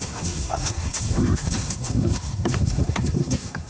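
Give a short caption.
A horse's hooves and a person's footsteps crunching irregularly on a sand-and-gravel arena as they walk close past.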